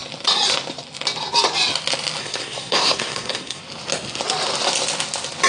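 Metal wok spatula scraping and tapping against a seasoned steel wok, a run of short scrapes and clicks, as a thin egg omelet is rolled up and lifted from the pan.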